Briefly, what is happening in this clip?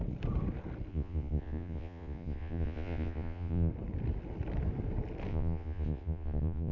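Mountain bike ridden fast over a dirt singletrack: wind buffeting the camera microphone over the rumble of the tyres.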